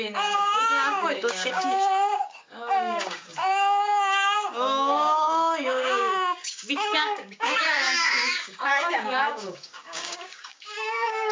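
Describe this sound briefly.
Newborn baby crying in long, high, wavering wails with short breaks, while water splashes in a small baby bathtub.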